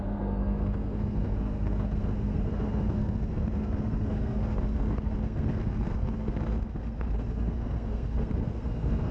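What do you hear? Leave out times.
Off-road vehicle engine running steadily under way, recorded from the vehicle itself, with wind noise on the microphone.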